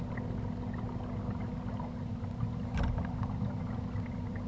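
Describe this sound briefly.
Kayak moving on the water: a steady low rumble of water and wind noise.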